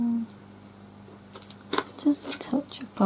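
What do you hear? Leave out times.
A woman briefly hums a steady note, says a word.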